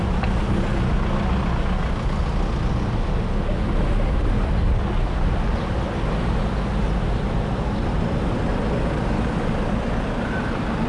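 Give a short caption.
Steady low rumble of motor traffic.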